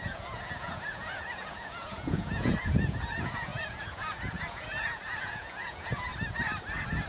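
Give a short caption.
A large flock of snow geese calling, many overlapping honks in an unbroken chatter. Brief low rumbles come and go underneath.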